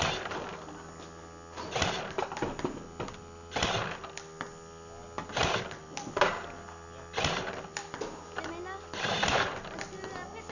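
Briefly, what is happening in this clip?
Table-tennis rally against a ball-feeding robot.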